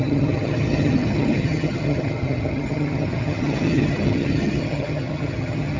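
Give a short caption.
Electric multiple-unit trains passing close by on the track.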